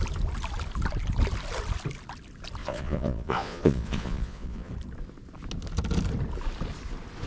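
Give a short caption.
Wind buffeting the microphone over water sloshing and lapping against a kayak's hull.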